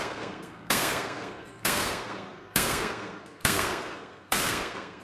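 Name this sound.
pistol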